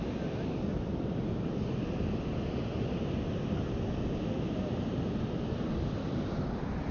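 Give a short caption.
Strong wind buffeting the microphone over the steady wash of surf on the shore.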